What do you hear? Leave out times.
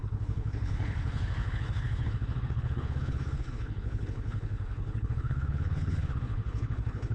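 Motorcycle engine running as the bike is ridden along.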